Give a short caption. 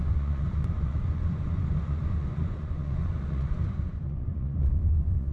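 Steady low rumble of a car driving on snow-covered, slushy road, heard from inside the cabin: tyre and road noise with the engine underneath.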